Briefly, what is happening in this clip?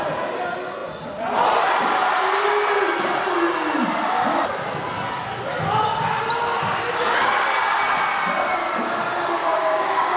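Basketball game in a gymnasium: a basketball bouncing on the hardwood court amid shouting voices of players and spectators, echoing in the large hall.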